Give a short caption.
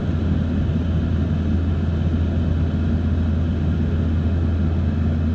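Cabin noise of a small turboprop airliner in flight, heard from inside the cabin: a steady, unchanging low engine and propeller hum with airflow hiss over it.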